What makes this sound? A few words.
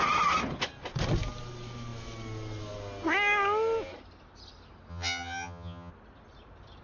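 cat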